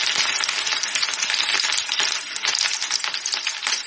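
Vegetables sizzling as they are stir-fried in a steel kadai, with a metal spatula scraping and clicking against the pan many times over the steady hiss.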